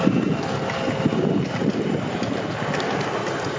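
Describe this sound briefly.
Wind buffeting the microphone.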